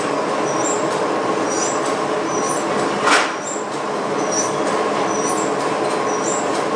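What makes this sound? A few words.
factory machinery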